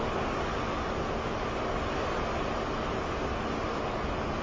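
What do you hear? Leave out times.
Strong hurricane wind blowing steadily through palms and trees: a continuous rushing noise with no let-up, with low rumble from gusts on the microphone.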